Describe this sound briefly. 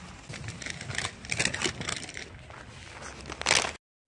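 Paper takeout bag being handled.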